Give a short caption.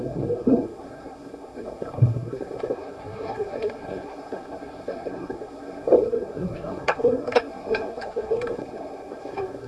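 Swimming-pool water heard underwater: a steady muffled hum with many sharp clicks and clacks scattered through, in bunches, from underwater hockey play on the pool floor.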